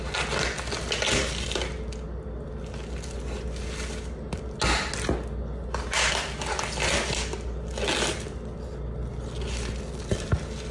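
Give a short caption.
Plastic meat packaging crinkling and rustling in irregular spurts as steaks are unwrapped and tipped into a baking dish.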